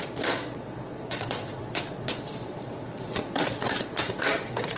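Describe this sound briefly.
Oracle cards being shuffled and handled by hand: a few scattered card clicks early.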